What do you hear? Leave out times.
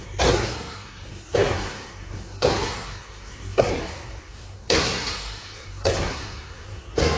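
Sneakered feet landing on a wooden floor during squat jumps.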